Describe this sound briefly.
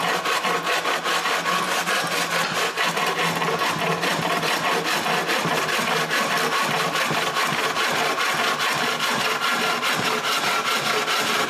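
Bow saw cutting through a wooden board with fast, even back-and-forth strokes.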